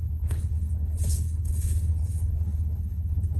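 Paper being handled: a light tap, then soft rustling and sliding of planner pages and sticker sheets, over a steady low hum.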